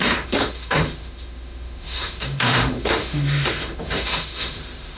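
Wooden fur stretcher boards knocking and clattering as they are handled and sorted, with several sharp knocks and the loudest about two and a half seconds in.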